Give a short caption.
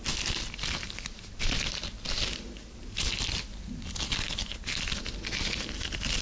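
Rubber gloves rubbed and crinkled close to a binaural microphone.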